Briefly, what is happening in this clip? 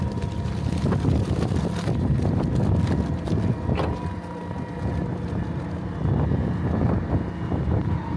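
Manure spreader unloading onto a pile behind a running tractor: a steady machine hum under a dense clatter of knocks.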